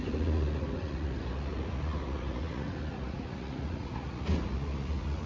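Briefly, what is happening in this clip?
Steady low rumble of outdoor city background noise.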